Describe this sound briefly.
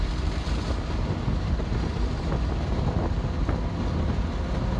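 BMW M2 Competition's twin-turbo inline-six at speed on track, over heavy wind and road rumble.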